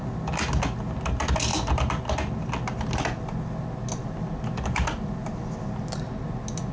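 Typing on a computer keyboard: a quick run of keystrokes over the first few seconds, then a few scattered clicks.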